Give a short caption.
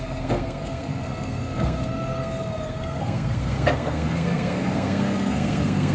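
Volvo side-loader garbage truck's diesel engine running.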